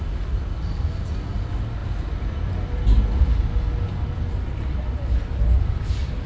amsterdam, singel, flower market
the flower market on a sunday morning - tourists shopping, several languages - in the distance the hooting of a boat on the nearby heerengracht channel
international city scapes - social ambiences and topographic field recordings
Amsterdam, The Netherlands, 6 July 2010